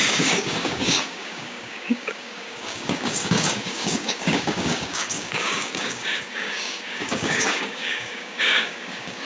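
A Shetland sheepdog scrambling about on a couch after a laser dot, its breathing and movement coming as short, uneven bursts of sound.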